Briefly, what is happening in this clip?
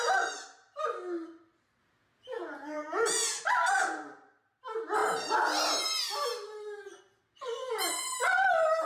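A 9-month-old Great Dane howling at its own reflection: a series of about six long howls with short breaks between them, the pitch rising and falling within each.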